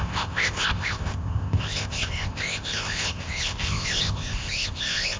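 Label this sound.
rubbing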